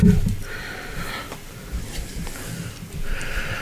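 Mostly quiet room with a faint click just after the start and a short breath through the nose about three seconds in.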